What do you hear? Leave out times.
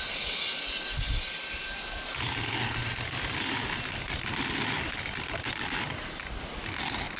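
Zipline trolley running along a steel cable.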